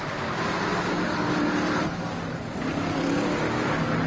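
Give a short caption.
A pack of V8 off-road race trucks running hard on a dirt track, engines revving up and down as they pass.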